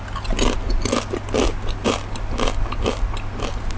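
Close-up crunching of a crisp nacho cheese chip being bitten and chewed, about two crunches a second starting about half a second in.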